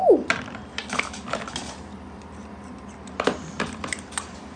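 Scattered light clicks and taps of small makeup items, such as a lipstick tube, being handled. A short hummed 'hm' rises and falls in pitch right at the start.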